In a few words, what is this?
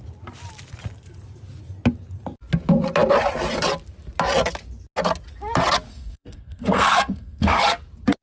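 scraping utensil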